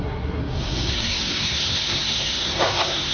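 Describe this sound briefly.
A loud steady hiss, typical of compressed air or abrasive blasting, as steel blasting grit is cleaned off a welded pallet-truck frame.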